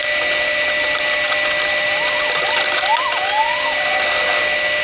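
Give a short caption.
A steady high whine and hiss, with scattered sharp clicks, knocks and a few short squeaks of glue-up handling: a glue bottle and wood biscuits being worked into oak boards.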